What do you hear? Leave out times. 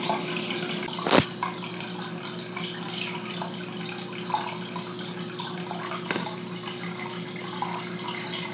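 Aquarium filter running: a steady trickling water wash with a constant low hum.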